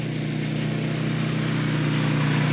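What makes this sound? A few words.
machine hum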